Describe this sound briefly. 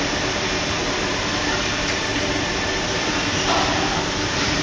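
Steady mechanical din of injection molding machines and a servo take-out robot running, with a constant hum underneath.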